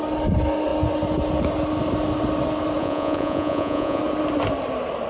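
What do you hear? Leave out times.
Bitmain Antminer L3+ cooling fans running with a steady hum.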